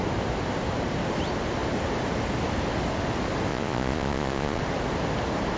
Soundscapes > Urban
Windy City Park at Night
Late night in lightly snowy park. 2ch surround. #0:04 tree squeaking #0:09 wood clanking #0:15 wind clipping #0:30 something metal squeaking, probably a sign or maybe a gate, going on up until #1:04 and again around #1:20 #0:35 something driving past in the distance, perhaps a train? #1:04 more wind, more mic clipping or moving something very close to the mic #1:28 something clicking, perhaps melting snow landing near mic? #1:44 plane? #1:49 far s-bahn train departing?